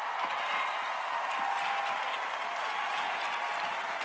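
Large indoor congregation applauding steadily.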